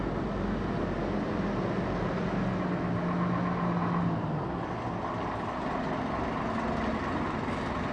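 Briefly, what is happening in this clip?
Heavy road vehicle's engine running in traffic, with a few short hisses.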